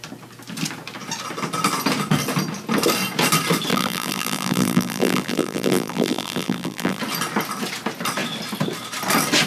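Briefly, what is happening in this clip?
Scottish Terrier puppies playing and scuffling on blankets in a plastic kiddie pool: rustling, scrabbling and knocks, with small puppy noises and a few brief high squeaks.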